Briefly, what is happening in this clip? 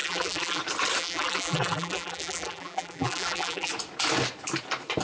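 Paper packing being handled and pulled open: irregular rustling and crinkling with short pauses.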